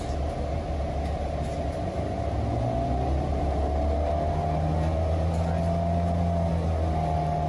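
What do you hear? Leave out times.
Inside the cabin of a NABI 42-BRT transit bus under way: a steady engine and road rumble.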